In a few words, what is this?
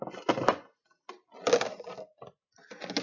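plastic container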